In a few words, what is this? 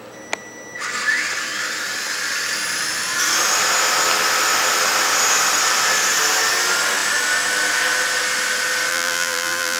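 RC helicopter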